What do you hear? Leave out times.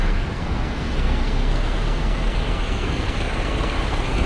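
Car engines running as cars drive slowly away, a steady low engine sound that swells louder a couple of times.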